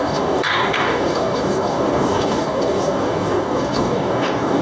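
Two light clicks of steel hand tools, a socket and wrench handled on a workbench, close together about a second in, then faint steady room noise.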